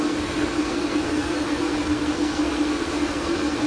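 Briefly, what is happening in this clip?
Cooling fans of many Bitmain Antminer mining rigs running together: a steady rushing drone with a constant hum in it.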